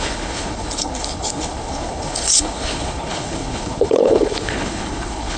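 Metal tongs serving spaghetti bolognese onto a plastic plate: a few light clicks and a short scrape, then one soft, wet plop about three and a half seconds in, over a steady faint hiss.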